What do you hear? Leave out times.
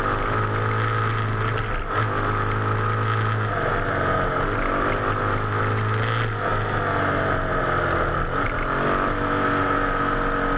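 Yamaha YZ250F dirt bike's single-cylinder four-stroke engine running hard under throttle, its pitch climbing and dropping again and again as the rider accelerates and shifts through the gears.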